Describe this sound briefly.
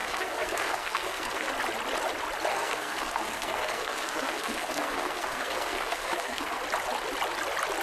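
A river flowing softly: a steady, even rush of water, with small splashes scattered through it.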